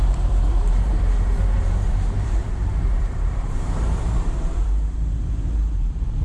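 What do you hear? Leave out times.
Car driving on a road.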